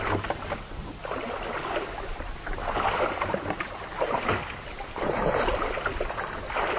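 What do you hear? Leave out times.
Lake water sloshing and lapping against a canoe hull.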